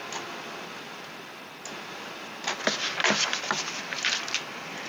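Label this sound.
computer mouse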